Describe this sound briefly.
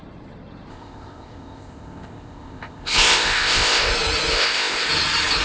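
DeWalt cordless drill spinning a stripping wheel against a Chevy van's steel door, scouring off peeling paint and rust.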